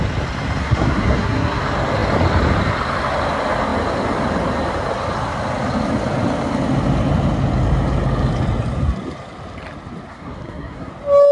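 Scania T124 truck's diesel engine running as the truck drives off, dropping away about eight and a half seconds in. Then a short horn toot, and about a second later a brief hiss of air.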